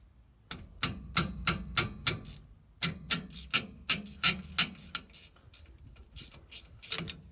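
Irregular metallic clicks and clunks, a few a second, from a hand working the rusted rear brake caliper of a 2007 Ford F-150 whose caliper bolts have just been cracked loose. They begin about half a second in and stop shortly before the end.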